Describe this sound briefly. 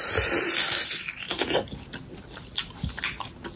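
Close-up eating sounds: biting into and chewing a piece of fried pork.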